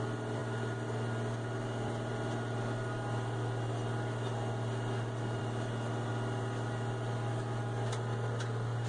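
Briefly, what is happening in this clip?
Case 4890 four-wheel-drive tractor's diesel engine running steadily under load, pulling a disk and rolling basket through the field, heard from inside the cab as a constant deep drone.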